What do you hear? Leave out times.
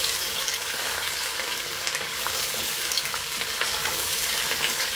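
Shredded red cabbage, carrots and bell peppers frying in oil in a stainless steel pot, with a steady sizzle. The vegetables are stirred with a wooden spoon that knocks against the pot now and then.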